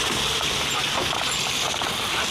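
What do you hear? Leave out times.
Irregular knocks, scuffs and clicks of a child's sneakers on the metal platform and steps of a playground climbing structure, with a few short squeaks.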